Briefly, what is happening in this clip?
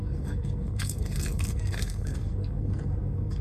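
Biting and chewing a piece of crispy breaded fried chicken.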